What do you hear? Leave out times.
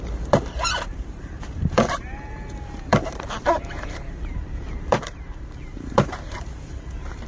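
Hand axe chopping at the dry frond bases on a palm trunk: about twenty sharp, separate knocks at an irregular pace.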